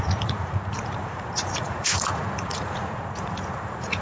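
Footsteps in flip-flops on loose gravel: sparse, quiet crunches, one louder about two seconds in.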